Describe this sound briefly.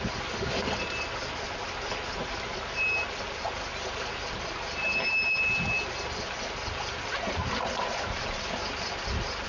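Land Rover Defender 110 crawling slowly down rocky stone steps, its engine running low under a steady background, with occasional knocks and clunks from the tyres and suspension dropping over the rock. A few short, high squeals recur along the way.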